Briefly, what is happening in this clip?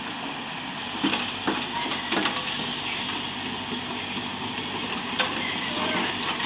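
SANY crawler excavator's diesel engine running steadily under load while it digs and shifts earth and rocks, with several sharp clanks and thuds from the bucket and stones.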